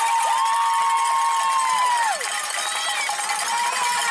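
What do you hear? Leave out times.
Spectators at a football game cheering and yelling a made field goal.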